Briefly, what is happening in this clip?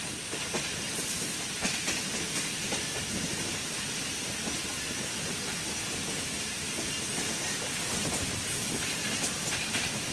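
Passenger train running at speed, heard from beside a coach: a steady rumble of wheels on the track with irregular clicks as the wheels pass over rail joints.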